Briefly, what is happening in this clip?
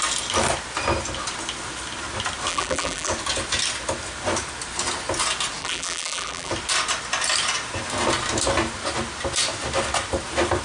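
Plastic bezel and housing parts of an HP 24ES monitor being handled and fitted back together.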